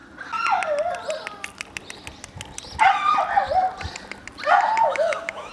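Black Shiba Inu puppy whining, three high calls of about a second each that slide down in pitch and waver, with faint clicks in between.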